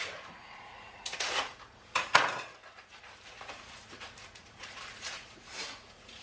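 Kitchen items being handled on a worktop and chopping board: a sharp click at the start, a few clattering knocks around one and a half seconds in, the loudest just after, then scattered light ticks and taps.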